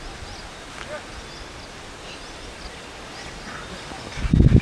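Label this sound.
outdoor ambience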